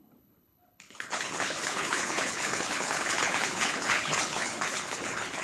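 A hall of schoolchildren clapping, starting suddenly about a second in after a brief hush and continuing as steady applause.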